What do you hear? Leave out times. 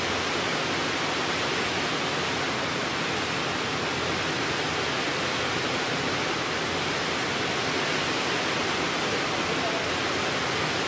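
Steady rushing noise of factory machinery around a large glass-fibre cloth batching (winding) machine, even and without rhythm.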